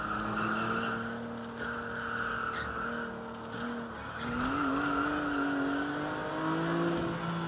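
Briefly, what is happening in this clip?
Tuned, turbocharged Porsche engine heard from inside the cabin at track speed, its pitch climbing under hard acceleration and dropping away under braking several times, with quick rev blips on the downshifts.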